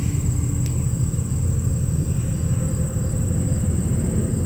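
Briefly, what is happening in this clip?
Outdoor background noise.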